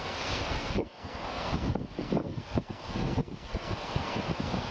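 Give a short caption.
Wind buffeting the microphone: a steady rushing noise with gusty low rumbles that dips briefly a few times.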